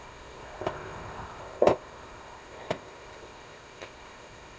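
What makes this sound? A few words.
electronics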